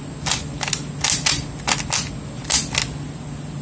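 Plastic bandaged 3x3 puzzle cube being turned by hand: about eight short, sharp clicks of its layers snapping into place, irregularly spaced, the loudest a little under three seconds in, as a corner-twisting sequence is run.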